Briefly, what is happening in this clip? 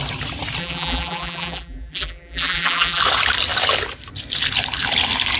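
Water running and trickling, in spells.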